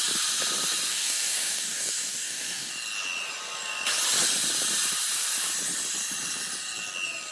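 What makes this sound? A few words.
power saw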